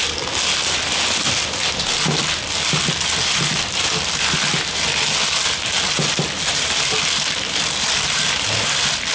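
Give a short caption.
A hand in a disposable plastic glove tossing and squeezing seasoned bracken fern stems in a frying pan: continuous, irregular crinkling of the glove with small clicks as the stems are worked.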